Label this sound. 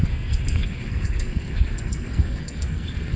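chirping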